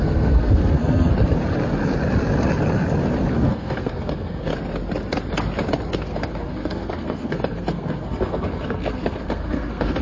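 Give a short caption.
Hard-shell suitcase wheels rumbling and rattling over stone paving slabs as the case is pulled along at a run.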